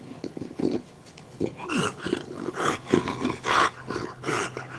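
English bulldog panting in rough, noisy breaths about two a second, with a short grunt in the middle, from the exertion of humping.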